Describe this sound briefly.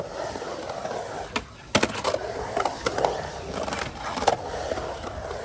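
Skateboard wheels rolling across a concrete bowl, with several sharp clacks of the board and trucks striking the concrete and coping.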